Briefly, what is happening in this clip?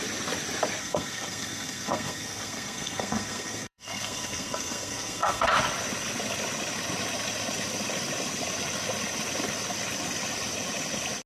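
Bamboo poles being struck.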